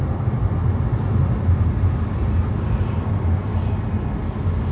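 Steady low rumble of a car in motion, heard from inside the cabin.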